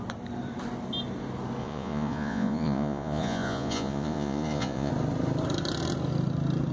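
Car engine running steadily, a low hum that grows slightly louder, with a few light clicks.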